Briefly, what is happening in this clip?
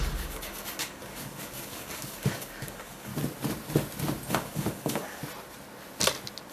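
Faux-fur rug being shaken out hard by hand to loosen crumbs.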